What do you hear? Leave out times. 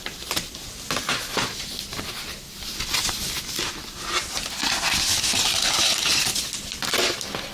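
Cardboard and paper packaging being handled and opened by gloved hands: a McDonald's Happy Meal box unfolded and a card-pack sleeve worked open. The sound is an irregular run of crinkling and rustling with several sharp tearing snaps.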